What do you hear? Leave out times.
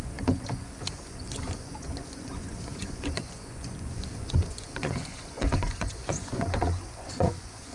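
Wind on the microphone and water sloshing around a kayak, with scattered knocks and clicks from handling the bent rod and reel while a fish is fought.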